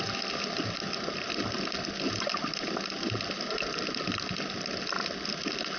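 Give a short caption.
Coral reef underwater ambience: a steady hiss filled with dense, irregular clicks and crackles.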